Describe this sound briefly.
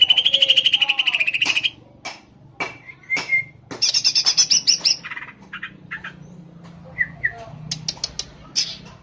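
Male green leafbird (cucak ijo) singing.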